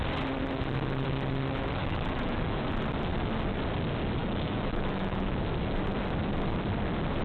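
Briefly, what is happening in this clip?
Loud, steady rushing noise of a small FPV RC plane in flight: its propeller and the wind heard through the onboard microphone, with a faint motor tone that shifts in pitch now and then.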